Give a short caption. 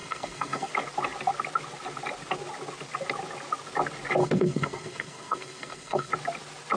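A kayak on a choppy lake: small waves slapping and lapping against the hull, with paddle-stroke splashes and drips making frequent irregular light ticks.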